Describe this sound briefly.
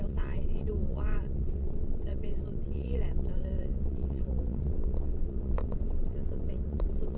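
Car driving along a road, heard from inside the cabin: a steady low rumble of engine and tyres.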